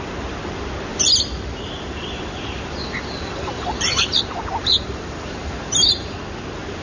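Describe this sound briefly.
Bali myna calling.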